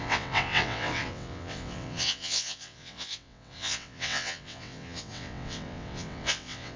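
Foil wrapper of a hockey card pack crinkling as it is handled, in a run of short, irregular crackles.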